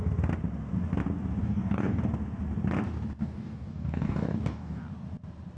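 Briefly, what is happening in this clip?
Cruiser motorcycle engine running at low speed as the bike is ridden slowly into a garage, with a few sharp clicks.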